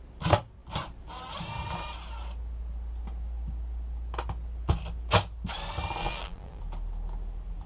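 Cordless impact driver backing out the T25 Torx screws of a chainsaw's starter cover: two short runs of about a second each, with sharp clicks of the bit and screws in between.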